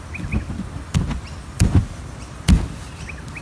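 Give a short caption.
Dull thumps of hands and feet landing on an inflatable air track during a tumbling pass.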